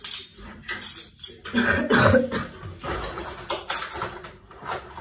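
Cutlery and dishes clinking and knocking as they are taken out of a dishwasher rack: a string of short clatters, loudest about one and a half seconds in.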